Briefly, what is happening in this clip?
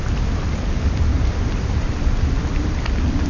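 Steady low rumble and hiss with scattered faint ticks, a rain-like ambient noise texture played backwards.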